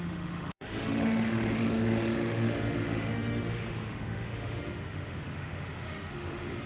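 Steady engine hum with a few held low tones over general street noise. The audio drops out for an instant about a second in.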